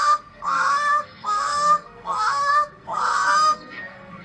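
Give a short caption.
A woman imitating an animal or bird call with her voice.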